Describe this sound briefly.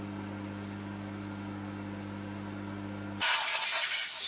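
Compressed-air blow gun blasting swarf off a freshly milled cylinder head.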